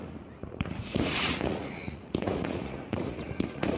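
Aerial fireworks going off: about eight sharp bangs at uneven spacing, with a hiss and a faint falling whistle a little after a second in.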